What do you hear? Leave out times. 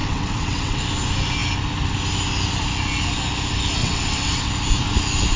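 Engine of a truck-mounted crane running steadily during a lift, a constant low hum with an even hiss above it.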